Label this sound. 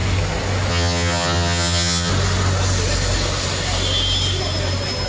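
engine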